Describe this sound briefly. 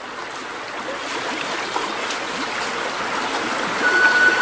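A soft bed of rushing, stream-like noise fades in from silence.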